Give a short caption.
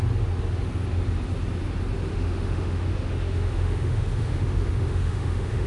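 Excavator's diesel engine running steadily: a loud, low rumble heard from inside the operator's cab, with a few faint ticks.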